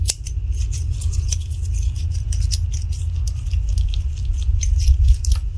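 Metal cleaning tool scraping carbon fouling off a steel AR-15 bolt: irregular, quick scratchy clicks over a steady low hum.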